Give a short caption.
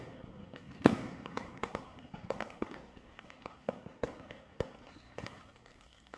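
Fireworks going off.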